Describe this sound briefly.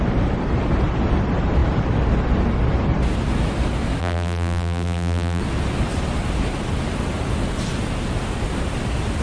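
Loud, steady hiss of noise like static.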